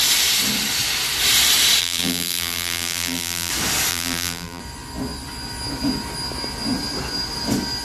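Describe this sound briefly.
Baldwin 0-6-0 steam switcher #26 moving slowly.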